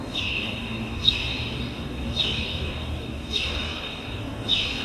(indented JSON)
{
  "title": "bird and motion sensor in gym, Vaike-Oismae Tallinn",
  "date": "2011-07-09 15:00:00",
  "description": "gym hall of a former school. only a bird and a motion sensor beep can be heard.",
  "latitude": "59.42",
  "longitude": "24.64",
  "altitude": "16",
  "timezone": "Europe/Tallinn"
}